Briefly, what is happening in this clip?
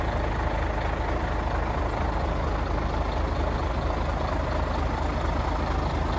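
Truck's diesel engine idling steadily, heard close up beside the loader crane.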